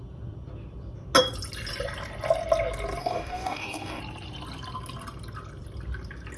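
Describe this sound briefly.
Water dripping and dishes clinking at a kitchen sink.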